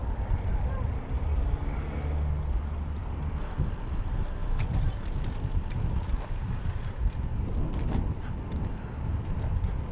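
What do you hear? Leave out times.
Wind rushing over a helmet-mounted GoPro's microphone while riding a bicycle: a loud, buffeting low rumble with no clear pauses.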